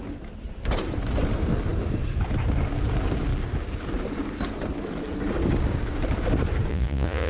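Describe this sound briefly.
Wind buffeting the microphone and tyres rolling and skidding over a packed-dirt downhill mountain-bike trail, with the bike rattling over the bumps.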